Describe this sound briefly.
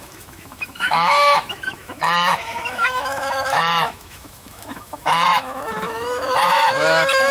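Mixed flock of chickens and guinea fowl calling: short loud calls one after another throughout, with clucking between them.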